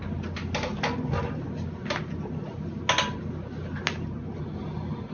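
Handling noise from gloved hands twisting and folding a softened lump of fused HDPE grocery-bag plastic on a sheet-lined baking tray: scattered short crinkles and clicks, the sharpest nearly three seconds in, over a faint steady hum.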